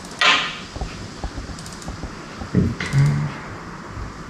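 Toyota VVT-i oil control solenoid clicking once, sharply, about half a second in as the ECU's output test switches it on, showing the output and its wiring work. A few faint ticks follow.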